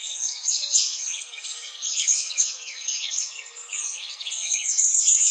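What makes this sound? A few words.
birds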